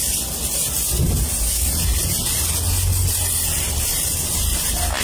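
Clear plastic sheet rustling and rubbing as hands adjust it around coco fiber wrapped on a rubber plant branch, with one short sharp tick about five seconds in.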